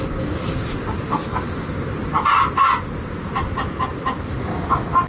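Chicken clucking: a run of short clucks, with two louder calls close together about two and a half seconds in.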